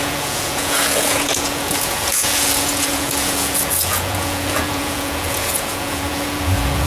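Light metal scrapes and clicks with clothing rustle as a heavy steel motor end bell is worked into place over the shaft and bearing, with a few dull low thumps near the end. A steady hum runs underneath.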